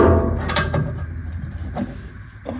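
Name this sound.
knock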